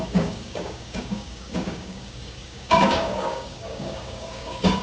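Kitchen clatter: several knocks of cookware and utensils being handled, the loudest about three seconds in with a brief metallic ring, and another sharp knock near the end.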